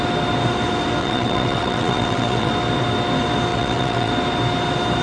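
Woodshop machinery running steadily: a constant hum with a steady whine and a thin high tone, unchanging throughout.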